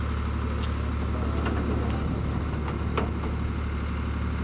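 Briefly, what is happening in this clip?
Heavy diesel engine idling steadily, a deep unbroken hum, with a few short light knocks now and then.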